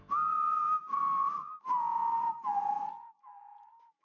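A short whistled outro sting: four held notes, each a little lower than the one before, trailing off in fading echoes near the end.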